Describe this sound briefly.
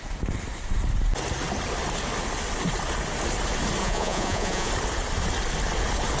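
Water rushing and splashing along a wooden cutter's hull as it sails, with wind buffeting the microphone.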